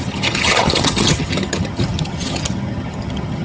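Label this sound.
foil wrapper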